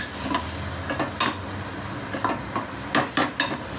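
A spoon scraping and clinking against the side of an aluminium pressure cooker as sprouts are stirred, with several sharp clinks, most of them bunched in the second half, over a steady sizzle from the pan.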